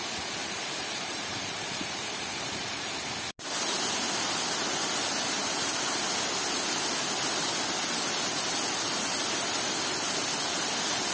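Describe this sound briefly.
Water pouring over a sloped masonry dam spillway and crashing into the pool below: a steady, loud rush of falling water.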